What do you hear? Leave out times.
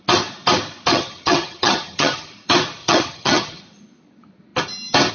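A hand hammer striking steel studs welded to a steel plate.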